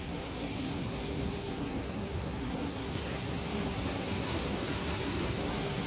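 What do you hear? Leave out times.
Steady, loud rushing of a large waterfall in heavy flow, an even wash of falling water with nothing else standing out.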